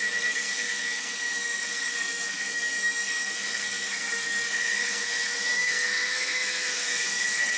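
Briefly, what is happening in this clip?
Furibee H801 mini quadcopter taking off on auto-start.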